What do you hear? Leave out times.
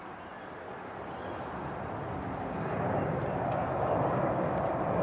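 Aircraft flying overhead, its engine noise growing steadily louder as it approaches.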